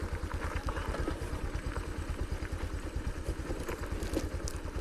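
Motorcycle engine running steadily with an even, regular beat while the bike rolls slowly along a rough, stony dirt track.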